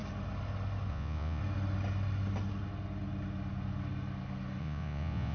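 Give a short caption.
Lawn mower engine running steadily.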